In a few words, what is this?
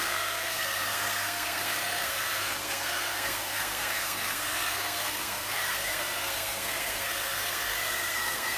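electric motor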